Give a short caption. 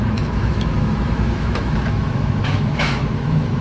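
Steady low hum of kitchen machinery, with scattered light clicks and clinks of metal kitchen scissors and a steel serving tray as grilled patties are plated.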